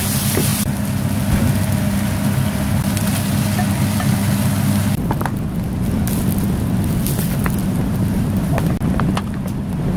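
Kimchi fried rice sizzling in a nonstick frying pan while a wooden spatula stirs it, with a steady low hum underneath. The hiss of the sizzle drops about halfway through, after which the spatula's taps and scrapes on the pan stand out as scattered clicks.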